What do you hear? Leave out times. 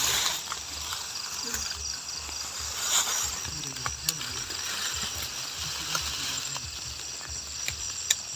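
Night insect chorus of crickets trilling steadily with a fast even pulse. Rustling and handling noise runs through it.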